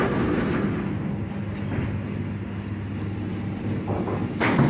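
Bowling-alley din: a sudden crash right at the start, then a steady low rumble of balls rolling on the lanes over a machinery hum, and another loud clatter near the end.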